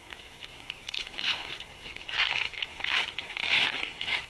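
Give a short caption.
Foil wrapper of a 2010 Score football card rack pack being torn open and crinkled by hand: a run of sharp crackles.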